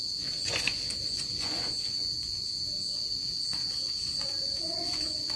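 A cricket trilling steadily: one continuous high-pitched tone, with a couple of faint clicks about a second in.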